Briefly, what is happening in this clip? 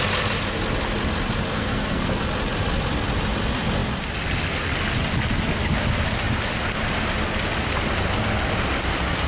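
Stalled traffic on a snowbound street.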